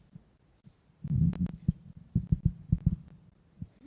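Muffled low thumps with a few sharp clicks, about eight in two seconds starting a second in: handling noise and footfalls picked up by a handheld microphone carried by someone walking across a stage.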